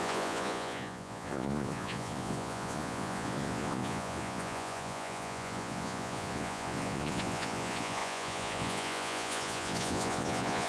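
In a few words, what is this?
wind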